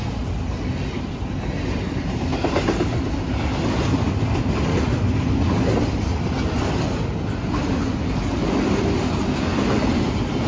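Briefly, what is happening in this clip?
Union Pacific double-stack intermodal freight cars rolling past at speed: a steady rumble of steel wheels on rail with a quick clatter of wheel clicks over the track.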